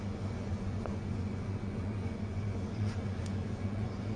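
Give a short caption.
A steady low machine hum.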